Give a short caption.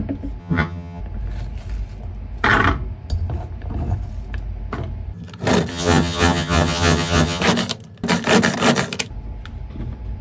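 Kitchen knife chopping an onion on a wooden cutting board, a string of sharp knocks.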